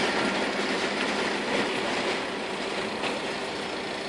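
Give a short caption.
Steady mechanical running noise that slowly gets quieter.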